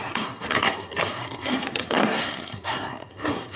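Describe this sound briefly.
Fingers rubbing and squeezing a filled latex balloon.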